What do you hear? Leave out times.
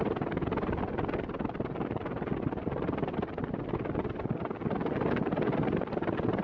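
Arno Silence Force VD40 40 cm fan running steadily on medium speed, its airflow buffeting the microphone as a steady rush of wind noise.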